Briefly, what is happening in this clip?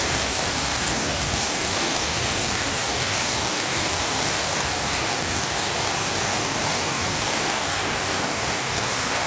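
Heavy rain falling steadily, a dense even hiss.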